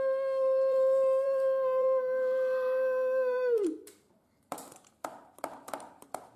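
A person's voice in one long howl, sliding up at its start, then holding a single steady high pitch for about four seconds before dropping off, as a dinosaur call. After it come a few sharp knocks of hard plastic toys on a table.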